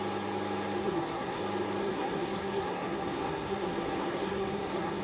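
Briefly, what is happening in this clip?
Metal lathe running steadily, turning down the outside diameter of a round-stock puller plate.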